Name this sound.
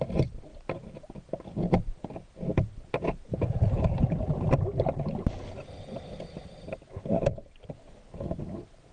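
diver bubbles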